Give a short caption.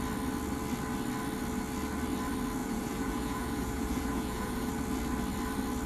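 Film projector running: a steady mechanical whir and hum with a few constant tones over a hiss.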